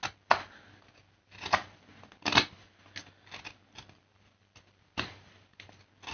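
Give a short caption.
A knife blade whittling a wooden butter-knife blank by hand.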